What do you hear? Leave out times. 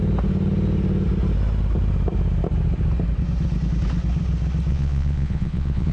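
Triumph Speed Twin 1200 parallel-twin engine running under way, its pitch falling and rising with throttle and speed.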